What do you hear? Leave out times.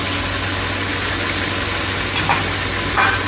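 Pieces of meat and whole spices sizzling steadily in hot oil in a steel pot.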